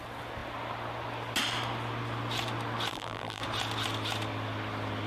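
Airsoft guns firing single shots: one sharp, close crack about a second in, then several fainter single shots spread over the next few seconds, over a steady low hum.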